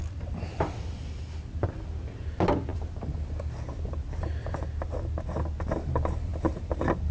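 Fuel filter lid on a Ford 7.3L Power Stroke's fuel bowl being loosened with a ratchet, then unscrewed by hand. Scattered light clicks and rubbing, with a sharper click about two and a half seconds in and a run of quick small clicks in the second half, over a low steady hum.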